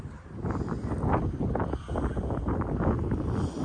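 Wind buffeting the camera microphone outdoors: a heavy low rumble that rises and falls in irregular gusts.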